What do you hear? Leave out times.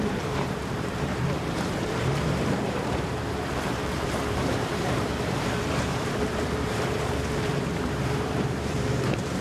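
Regulator center-console boat's outboard engines running at speed with a steady drone, over the hiss of spray and choppy water around the hull and wind on the microphone.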